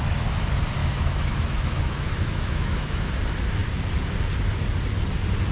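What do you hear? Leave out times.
Steady outdoor ambience: an even hiss with a low rumble beneath.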